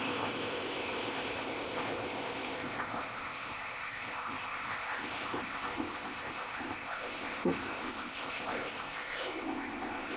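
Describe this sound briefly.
Water running steadily in a bathroom, an even hiss.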